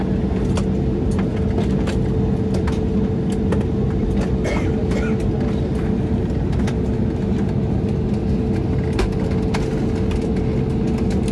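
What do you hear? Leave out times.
Loud, steady vehicle engine drone with two steady hum tones, and frequent light rattles and clicks throughout.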